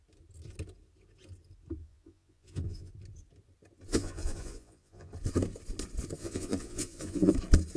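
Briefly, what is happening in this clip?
A kestrel and a barn owl fighting inside a wooden nest box: wings beating and bodies scuffling and thumping against the nest litter and box walls, in two long bouts with a short lull between them.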